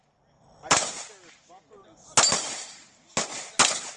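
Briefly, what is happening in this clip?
Six pistol shots fired in a timed run.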